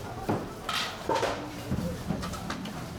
Ln., Zhongshan Rd., Tamsui Dist., New Taipei City - Traditional Market
Small alley, Traditional Market, Traffic Sound
Sony PCM D50